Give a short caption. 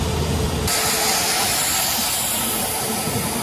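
Hofmann H26 road-marking machine running steadily with a low engine hum while it lays a thermoplastic line.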